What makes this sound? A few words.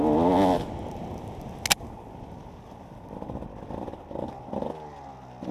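motorcycle engine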